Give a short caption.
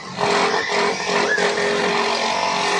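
Wood lathe spinning a long wooden blank while a cutter on a sliding carriage shaves it, a steady rasping hiss over a steady hum.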